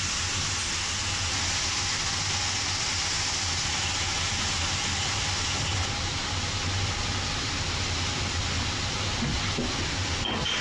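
Slices of meat sizzling in a frying pan: a steady hiss that eases a little past halfway. A few light clicks near the end.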